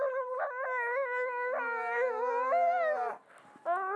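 A child holding one long, high-pitched vocal cry for about three seconds. A second, lower voice joins in about halfway through, and both stop together.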